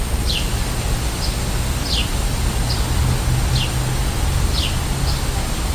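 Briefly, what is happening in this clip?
A bird calling.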